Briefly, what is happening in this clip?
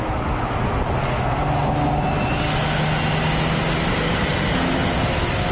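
Ford Focus RS's turbocharged 2.3-litre four-cylinder, fitted with a Borla ATAK exhaust, pulling hard at track speed, its note rising and falling through the gears over heavy wind and tyre noise.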